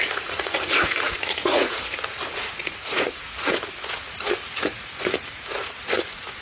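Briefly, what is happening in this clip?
A metal spoon stirs and scrapes a pan full of small freshwater clams (hến) frying in a large flat metal pan, and the shells clatter against each other and the metal over a steady sizzle.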